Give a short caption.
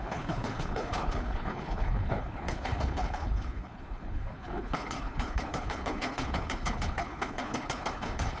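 Hydraulic breaker on a Volvo EC380D excavator hammering rock: rapid, rattling blows in several bursts with short pauses, over the excavator's running diesel engine.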